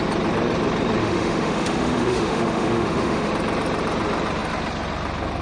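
Swaraj 855 tractor's three-cylinder diesel engine running steadily while the hydraulic lift control levers are worked by hand.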